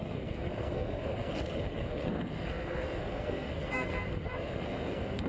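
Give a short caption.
City traffic and a bus running close alongside, heard over steady wind rush on a riding cyclist's camera microphone.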